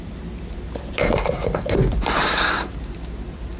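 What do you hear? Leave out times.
Kitchen handling sounds: light clicks of a silicone spatula scooping stir-fried fish cake from a frying pan onto a glass plate.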